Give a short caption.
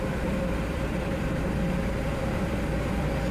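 Onboard running sound of a Nagoya Municipal Subway 2000 series train with Mitsubishi GTO-VVVF traction inverters. The inverter whine rises slowly in pitch as the train runs, over a steady rush from the car's very loud air conditioning.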